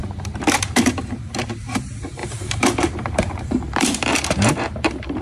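Sharp plastic clicks and knocks as the bottom cover of an iRobot Roomba S9+ robot vacuum is pressed and snapped back into place. There are about eight or nine separate clicks, irregularly spaced, and the loudest comes about four seconds in.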